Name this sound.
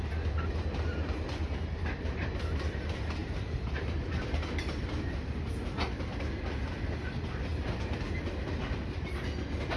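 freight train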